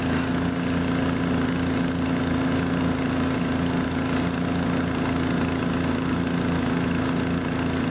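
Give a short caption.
Pressure washer running steadily with a constant hum.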